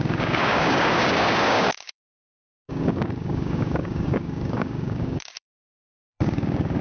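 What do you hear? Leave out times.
Motorcycle engine running at road speed, heard from the bike being ridden.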